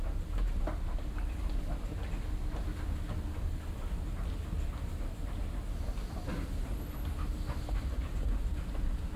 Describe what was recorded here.
soundmap: köln/ nrw, rolltreppen, schritte, einfahrt und ansage der strassen/ u bahn linie 15, morgens, project: social ambiences/ listen to the people - in & outdoor nearfield recordings